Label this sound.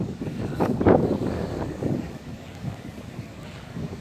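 wind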